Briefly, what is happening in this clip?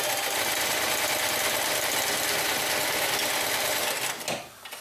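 Domestic electric sewing machine stitching a wide zigzag along a T-shirt's raw seam edge to finish it against fraying.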